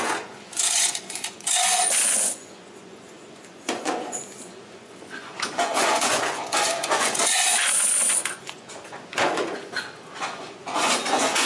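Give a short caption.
Quarters being poured out of laundromat washers' coin boxes into a plastic bucket, in a run of about eight separate pours with short pauses between them.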